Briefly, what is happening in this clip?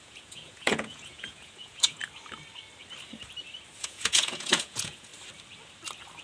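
Close-up eating sounds, wet chewing and lip-smacking heard as many short clicks scattered throughout, with chickens clucking in the background.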